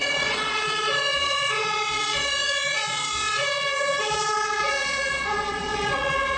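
German fire engine's two-tone siren (Martinshorn) sounding on an emergency run, alternating between a lower and a higher pitch about every half second.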